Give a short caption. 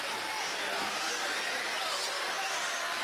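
Radio-controlled cars racing on an indoor track, their motors whining up and down in pitch, over a steady hubbub of voices in a large hall.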